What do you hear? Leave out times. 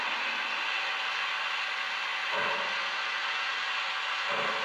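Lionel VisionLine Niagara model steam locomotive's onboard sound system sounding a multi-tone steam whistle: one long blast.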